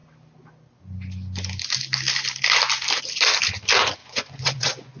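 Shiny foil wrapper of an Upper Deck Artifacts hockey card pack crinkling and tearing as it is ripped open by hand, starting about one and a half seconds in, irregular and crackly with a few sharper crackles.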